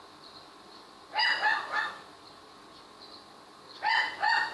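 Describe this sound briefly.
A dog barking in two quick runs of three short barks.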